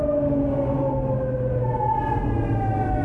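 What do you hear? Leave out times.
Onboard running sound of a Tokyu 9000 series train.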